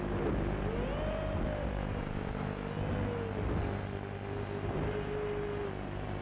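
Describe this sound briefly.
FPV quadcopter's brushless motors and propellers whining, picked up by the FT48X video transmitter's built-in microphone on the drone itself. The pitch rises and falls as the throttle changes, with a steady hum underneath and a dull, narrow-band tone from the transmitter's audio channel.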